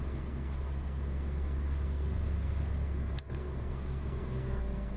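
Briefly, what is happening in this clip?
Inside a moving MAZ-103 city bus.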